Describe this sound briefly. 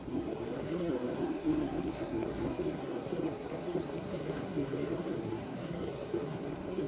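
Schindler elevator car travelling between floors.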